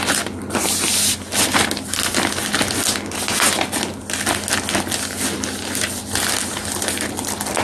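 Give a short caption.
Clear plastic sheet protector crinkling and rustling as it is handled and a crocheted motif and paper sheet are slid into it, in an irregular run with a few sharper crackles.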